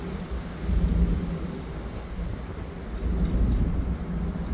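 Harbour ferry underway: the engines drone low and steady under a rush of wind and water noise, with the low rumble swelling about a second in and again near the end.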